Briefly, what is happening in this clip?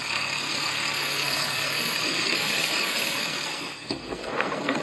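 Yigong radio-controlled toy excavator running steadily as its arm swings and raises the bucket.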